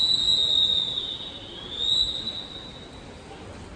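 Swimming referee's whistle: one long blast of about three seconds whose pitch sags in the middle and lifts again before fading. It is the long whistle that tells the backstroke swimmers already in the water to take their position at the wall before the start.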